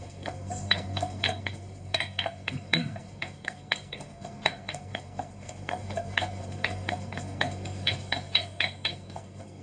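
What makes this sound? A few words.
mortar and pestle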